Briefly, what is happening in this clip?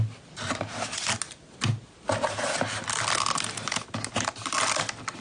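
A cardboard box being cut open with a knife: scattered taps and clicks.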